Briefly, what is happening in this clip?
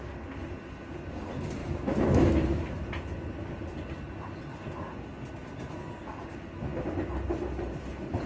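Inside a moving Alstom electric train: the steady hum of its traction fans over the rumble of the wheels on the rails.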